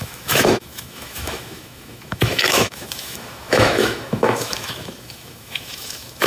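Hands squishing and poking a tub of clear shampoo-and-salt slime heaped with glitter, in about five separate squishes at uneven intervals, the loudest around the middle.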